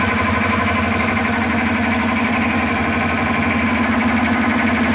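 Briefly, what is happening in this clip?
Engine running steadily at idle with a fast, even beat.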